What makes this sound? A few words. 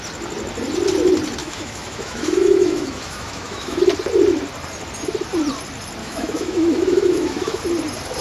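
pigeon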